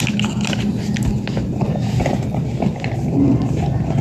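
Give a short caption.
Clear plastic bag around a coiled USB charging cable crinkling and crackling as it is handled.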